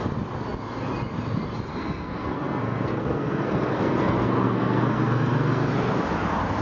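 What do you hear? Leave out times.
Glass elevator's drive machinery running with a steady low hum as the car travels up toward the landing after being called.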